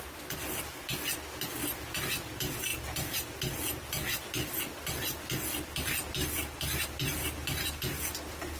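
Knife cutting raw beef on a round wooden chopping board: a quick run of sharp taps, about three or four a second, that stops about eight seconds in.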